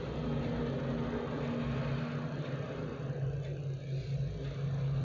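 A steady low mechanical hum under a faint even hiss, with a slightly higher steady tone joining it for about two seconds starting about half a second in.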